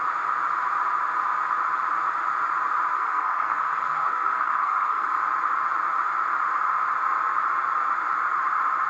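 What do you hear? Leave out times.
Sound decoder in a Roco ÖBB 1670 model locomotive playing a steady, even hiss through its small 15×11 mm speaker while the model stands still.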